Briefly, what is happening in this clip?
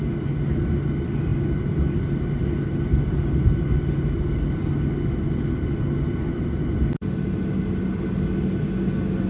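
Boeing 737-800's CFM56-7B engines at taxi power, heard from inside the cabin: a steady low rumble with a steady hum.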